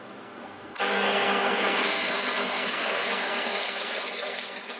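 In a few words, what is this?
frying meat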